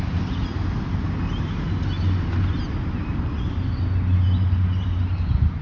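Outdoor ambience: a low, uneven rumble of wind on the microphone, with faint, scattered bird chirps.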